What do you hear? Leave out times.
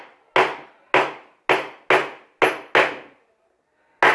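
Wooden carving mallet striking the handle of a wood-carving gouge, driving it into a wooden block.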